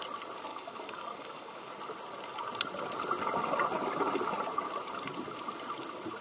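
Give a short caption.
Scuba divers' exhaled bubbles bubbling and gurgling from their regulators, heard underwater.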